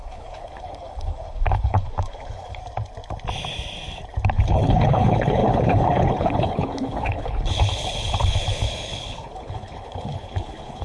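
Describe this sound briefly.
Scuba diver breathing through an open-circuit regulator underwater: short hissing rushes from the regulator alternate with longer bubbling rumbles of exhaled air, about five breaths in all.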